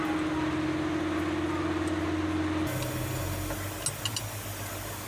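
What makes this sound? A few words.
hydraulic motor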